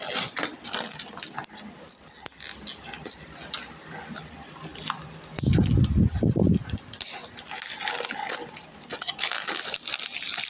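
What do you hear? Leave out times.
Plastic shrink wrap on a trading card box crinkling and rustling as it is handled and cut open.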